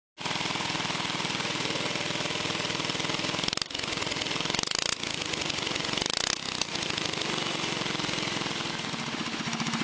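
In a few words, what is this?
go-kart engine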